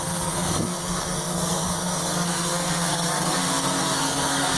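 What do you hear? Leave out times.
Quadcopter's electric motors and propellers buzzing steadily as it hovers and flies overhead.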